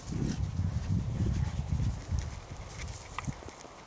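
Two Cane Corso dogs galloping through snow, their paws thudding in a quick, uneven rhythm that fades about two and a half seconds in.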